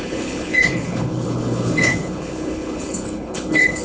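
Hamilton Beach microwave's keypad beeping three times, short high beeps spaced about one to two seconds apart, as buttons are pressed to set its clock.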